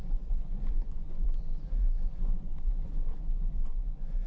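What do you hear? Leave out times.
Steady low rumble of wind buffeting a handlebar-mounted GoPro HERO11 Black's microphone, with wind noise reduction off, while riding a bicycle.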